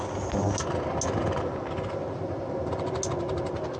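Shakshuka's tomato sauce sizzling and bubbling in a frying pan covered with an upside-down plate, with a few sharp spattering pops.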